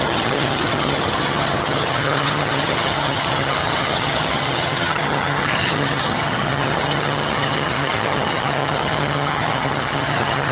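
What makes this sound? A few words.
wind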